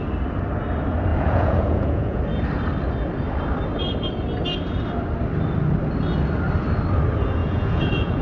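Steady street traffic noise with a few brief horn toots.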